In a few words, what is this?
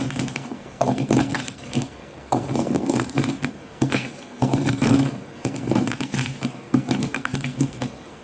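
slate crushing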